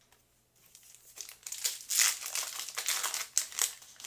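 Foil wrapper of a Panini Prizm basketball card pack crinkling as it is torn open by hand. The crinkling starts about one and a half seconds in and is loudest about halfway through.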